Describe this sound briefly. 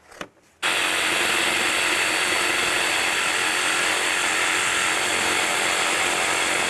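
DeWalt cordless jigsaw cutting freehand along a pencil line through a board of solid stock, joining two table-saw cuts.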